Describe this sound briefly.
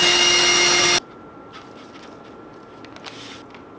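Electric saw with a narrow blade cutting wood.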